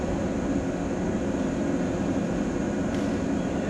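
A JR 115 series electric train standing at the platform, its on-board equipment giving a steady drone with a low hum. There is a faint click about three seconds in.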